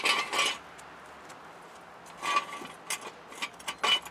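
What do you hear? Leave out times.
Metal clinking and clanking in four bunches of sharp clicks with short ringing notes: steel jack gear, a jack stand and floor jack, being handled and set under a car's sill.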